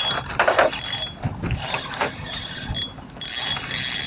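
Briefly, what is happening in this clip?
A size-4000 Wizard spinning reel clicking and whirring in short, irregular bursts as a hooked fish is reeled in and takes line, with a few dull knocks.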